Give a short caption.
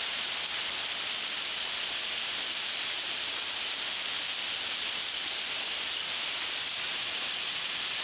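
Steady rain falling on a wet concrete patio and lawn: a dense, even hiss that holds unchanged throughout.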